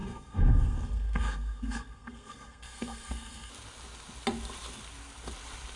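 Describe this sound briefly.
Beaten egg going into a hot oiled nonstick pan and scrambled with a spatula.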